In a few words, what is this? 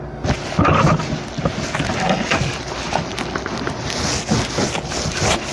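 plastic wrapping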